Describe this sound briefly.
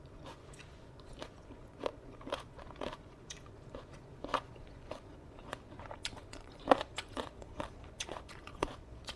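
A person chewing and crunching mouthfuls of raw lettuce and fresh vegetables wrapped with spicy salad, many small crisp crunches and wet mouth clicks at an irregular pace.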